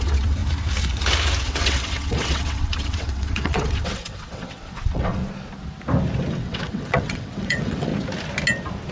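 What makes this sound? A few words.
hand tools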